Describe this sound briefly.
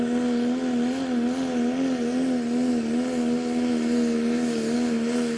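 Diesel Ford Super Duty pickup's engine at full throttle, pulling a weighted sled.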